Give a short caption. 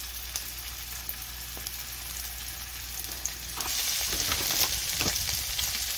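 A knife tapping a cutting board in quick, irregular strokes, slicing garlic.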